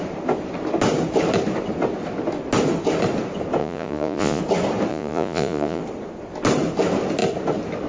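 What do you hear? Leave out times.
Fireworks display.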